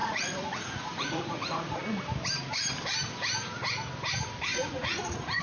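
A puppy whimpering: a string of short, high, squeaky whines, coming faster and louder from about halfway through, at roughly three a second.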